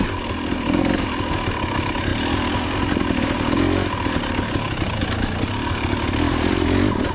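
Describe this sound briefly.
Enduro dirt bike engine running at low speed.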